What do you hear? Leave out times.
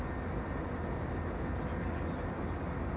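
Steady cabin noise of an Airbus A321 in cruise: the even rush of air and a low engine drone heard from inside the cabin.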